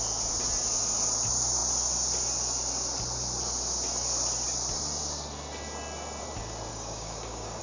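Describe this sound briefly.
A steady, high-pitched insect chorus over the rush of a glacier-fed waterfall.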